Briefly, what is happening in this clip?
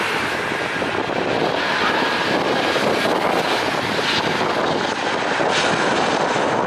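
Jet airliner engines, a steady rushing noise.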